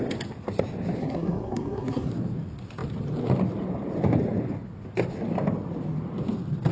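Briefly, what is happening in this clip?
Skateboard dropping in.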